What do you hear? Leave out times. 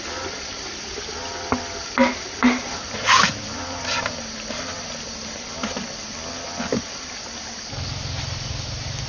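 A hand tool striking hard material.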